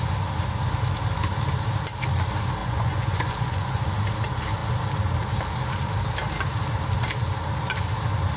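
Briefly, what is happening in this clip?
Chopped onions, potatoes and carrots sizzling as they fry in oil in a thick pot, stirred with a wooden spatula that gives scattered light scrapes and taps.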